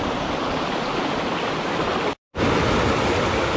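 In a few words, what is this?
water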